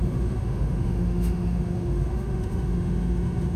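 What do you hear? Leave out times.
Inside the cabin of a Boeing 717-200 slowing and taxiing after landing: the steady low rumble and hum of the jet and its tail-mounted engines.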